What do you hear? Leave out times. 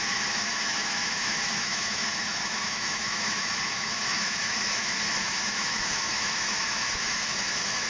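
Sawmill band saw running steadily while ripping timber planks lengthwise: a loud, continuous, mostly high-pitched sound of the blade cutting wood.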